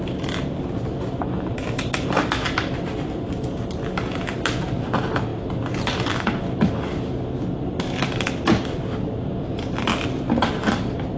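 Scissors snipping their way around a 2-liter plastic soda bottle: a series of irregular, sharp snips.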